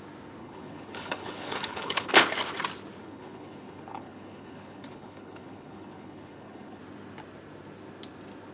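Plastic toy pieces from an airport play set being handled: a burst of clattering and clicks from about a half to two and a half seconds in, loudest halfway through, then a few faint ticks.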